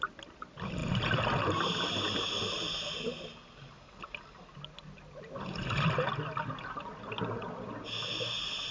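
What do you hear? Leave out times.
Scuba regulator breathing underwater.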